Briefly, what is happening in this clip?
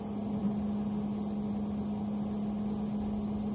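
Skoda Fabia 3 heater blower fan running behind the fresh-air intake.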